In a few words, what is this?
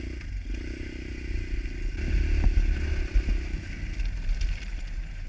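motorcycle engine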